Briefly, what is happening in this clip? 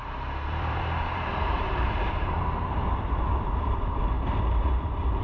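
Motorcycle on the move.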